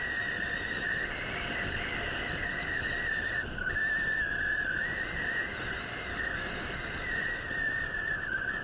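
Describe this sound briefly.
A mountain bike coasting down a gravel forest road: tyres rumbling on the gravel under a steady high whine from the bike, whose pitch slowly rises and falls.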